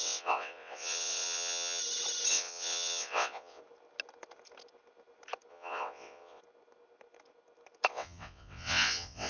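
Hyper Tough cordless drill running with its bit drilling out the rivet in a die-cast Hot Wheels car's base: a short run, a brief stop, then a longer run of about two and a half seconds. It is followed by small clicks and scrapes from a pointed tool picking at the car's metal base, and some handling rustle near the end.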